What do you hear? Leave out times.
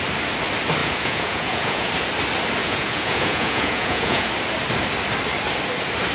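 Hailstorm: hail and heavy rain falling hard, a loud, steady hiss full of small sharp hits of hailstones.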